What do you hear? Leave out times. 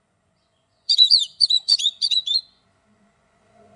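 An oriental magpie-robin singing.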